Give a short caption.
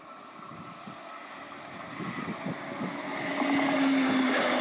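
Red double-deck regional push-pull train with an electric locomotive at the rear, approaching and passing at speed.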